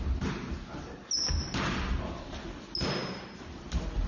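Padded boxing gloves thudding as two sparring partners throw jabs, with shoes squeaking briefly on a wooden floor three times.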